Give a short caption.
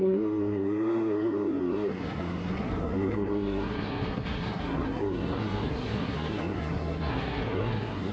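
Yamaha YZ250F's 250 cc four-stroke single-cylinder engine revving hard, its pitch rising and falling constantly with throttle and gear changes as the bike races around a dirt motocross track.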